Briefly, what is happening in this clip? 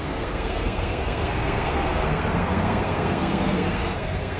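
Steady low rumble of passing road traffic.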